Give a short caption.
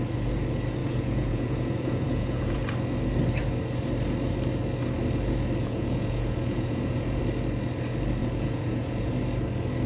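Steady appliance hum with several faint held tones, with a couple of faint light clicks over it.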